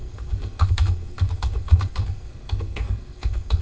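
Typing on a computer keyboard: an irregular run of key clicks, about a dozen keystrokes spelling out a short name.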